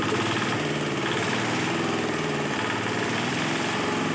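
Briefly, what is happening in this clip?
Brand-new R-180 single-cylinder water-cooled diesel engine running steadily at idle.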